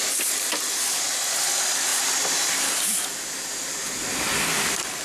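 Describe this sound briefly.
Chrysler Sebring engine running and being revved up several times, an engine the owner calls blown and that is burning oil.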